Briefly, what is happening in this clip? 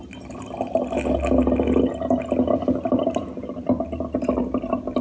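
Banana-skin syrup poured through a sieve and funnel into a glass bottle, trickling and splashing as the bottle fills.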